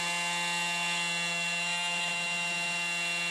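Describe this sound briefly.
Oscillating multi-tool with a round blade running at low speed while cutting into a power bank's plastic case.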